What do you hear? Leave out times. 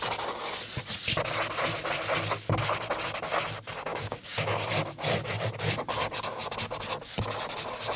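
Felt-tip marker writing quickly: a steady run of scratchy strokes with short pauses between them and an occasional sharp tap.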